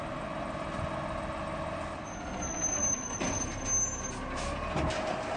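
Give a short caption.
Automated side-loader garbage trucks working: diesel engines running with a whining hydraulic pump, the whine wavering and gliding up and down as the arm lifts and tips wheeled carts, with knocks and bangs from the carts and the arm.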